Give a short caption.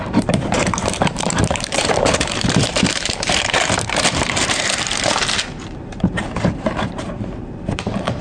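A cardboard blind box and the black foil bag inside it being handled and opened, with crinkling and crackling throughout.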